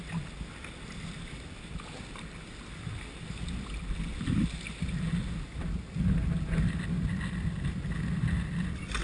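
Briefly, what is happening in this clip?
Sea water sloshing and lapping around a kayak while it is paddled between rocks.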